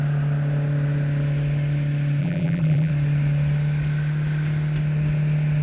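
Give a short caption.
Boat motor on a jon boat running under way, a steady engine hum that rises and falls in pitch as the throttle changes.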